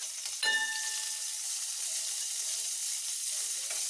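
Chopped green chillies, garlic and whole spices sizzling steadily in hot mustard oil in a pan, with one sharp ringing metallic clink less than a second in.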